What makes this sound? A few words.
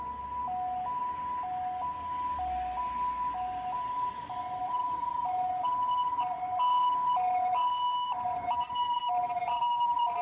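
ambulance siren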